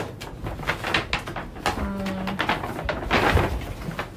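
Paper shopping bag rustling and crinkling as clothes are pulled out of it, in a string of short, irregular crackles.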